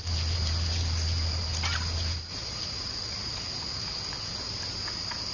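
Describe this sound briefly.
Outdoor ambience dominated by a steady high-pitched insect drone, with a low rumble and faint soft clicks as wet mud plaster is smoothed by hand.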